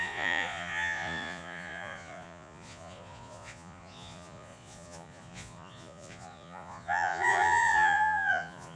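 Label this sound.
rooster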